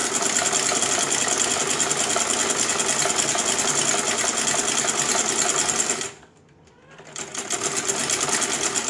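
Old black sewing machine running fast, stitching a straight row of gathering stitches through fabric. It stops about six seconds in, then runs again for about two seconds and stops.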